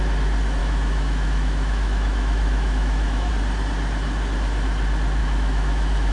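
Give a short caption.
Stationary diesel passenger train idling, a loud steady deep engine drone with a constant low hum.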